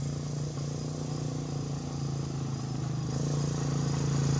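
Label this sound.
vehicle engine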